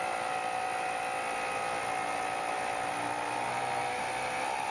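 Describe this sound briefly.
Servo-driven label die-cutting and rewinding machine running, a steady mechanical whine made of several tones.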